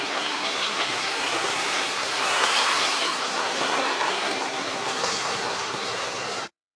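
Steady outdoor rushing noise, like wind or flowing water, that cuts off suddenly to silence near the end.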